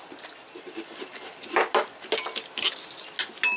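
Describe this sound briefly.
Small clinks and knocks of a kitchen knife, a vegetable peeler and a small ceramic bowl being handled.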